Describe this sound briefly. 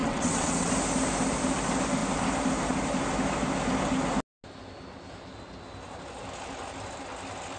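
Narrow-gauge diesel locomotive idling steadily, a low even hum.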